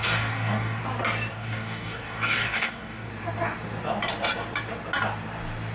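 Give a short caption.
A metal slotted spatula clicks and scrapes against a frying pan as raw hamburger patties are set down in the oil. There are many short knocks throughout, over a steady low hum.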